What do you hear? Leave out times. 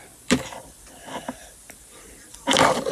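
Aerosol can of shaving foam spraying in two loud hisses.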